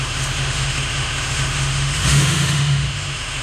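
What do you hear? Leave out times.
A vehicle's engine running under varying load.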